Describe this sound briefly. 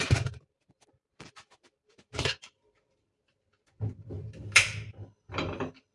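A utility lighter clicking at a gas hob burner, with knocks from handling: a dozen or so short, sharp sounds with gaps between them.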